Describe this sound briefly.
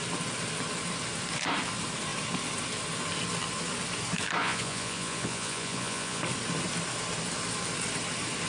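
Chicken pieces sizzling steadily in a frying pan.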